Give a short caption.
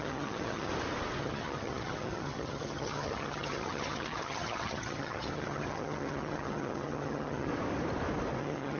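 Ocean waves washing on a shore.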